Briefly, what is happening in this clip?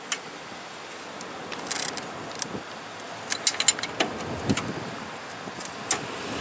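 Hand tools clicking and clinking on metal in short scattered bursts as the wiring and bolts of the old starter on a slant-six engine are worked loose.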